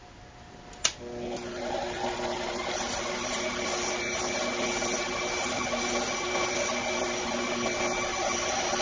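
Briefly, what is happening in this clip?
Small metal lathe running as it cuts a square Delrin air-hose adapter down to length.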